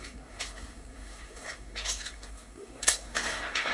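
A quiet workroom with a faint steady hum while a pneumatic heat press holds closed on a garment. There are a few faint clicks and taps, and a sharper pair of clicks about three seconds in.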